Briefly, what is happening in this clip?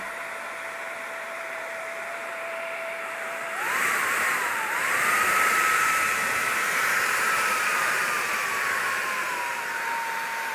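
Wagner FC 4000 18V cordless XVLP paint sprayer's turbine motor idling with a steady whine.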